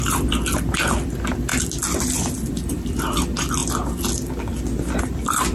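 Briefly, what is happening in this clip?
Close-up mouth sounds of eating fried chicken: wet smacking and chewing in quick, irregular clicks.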